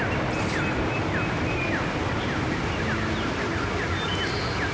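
Steady rushing noise of water from the nearby waterfall and stream, with short falling chirps repeating about two or three times a second over it.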